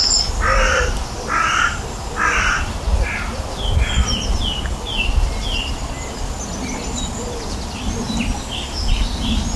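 A crow cawing, faint: a series of about five harsh caws under a second apart, then a small bird's short, high chirps.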